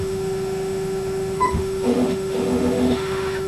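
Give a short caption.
Vacuum table pump running with a steady hum while the CNC router probes the workpiece. Short beeps, about seven and mostly in pairs, mark the wireless touch probe touching off. Three brief whirs of the machine's axes moving come between them.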